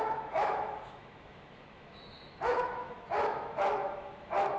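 A dog barking repeatedly: two barks, a pause of about a second and a half, then a run of about five barks.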